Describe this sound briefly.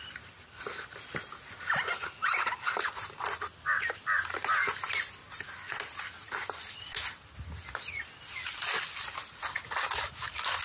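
Banana leaf crinkling and rustling as it is folded and pressed into a hollowed watermelon shell, with many small crackles.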